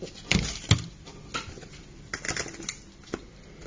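Irregular sharp clicks and taps of a spoon and plastic food packaging being handled at the table, about half a dozen in all, the loudest just under a second in and near the end.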